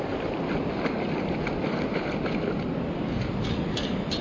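Wind buffeting the microphone over the rush of shallow surf washing around the feet. About three seconds in comes a short run of sharp clicks and rattles as sand and shell bits are shaken through a perforated metal beach scoop.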